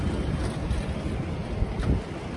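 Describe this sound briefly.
Wind rushing over the microphone of a camera riding on a moving bicycle, over a low rumble of tyres on asphalt, with a few light knocks.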